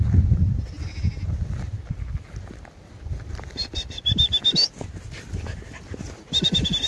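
Two high-pitched animal calls that pulse rapidly, the first about four seconds in and the louder, the second shorter near the end, over a low rumble.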